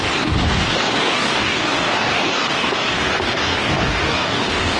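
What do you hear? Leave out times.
Steady hiss of wind on the microphone.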